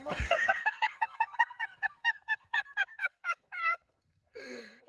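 A young man laughing hysterically in rapid high-pitched pulses, about five a second, with a brief break near the end for a breath before the laughter starts again.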